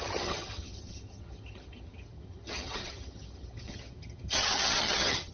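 Colab aerosol dry shampoo can spraying onto hair: one steady hiss lasting about a second, near the end. A few fainter short sounds come before it.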